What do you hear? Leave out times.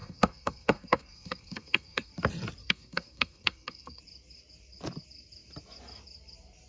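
Kitchen knife chopping ginger on a wooden cutting board.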